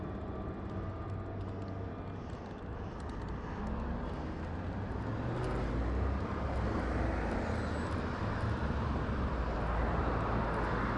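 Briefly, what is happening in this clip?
Steady road and traffic noise heard while riding an e-bike along a city street, with cars running nearby and faint tones that slowly rise and fall.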